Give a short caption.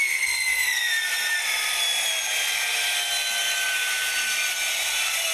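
Sliding mitre saw with an Irwin circular saw blade cutting through a hardened-steel circular saw blade.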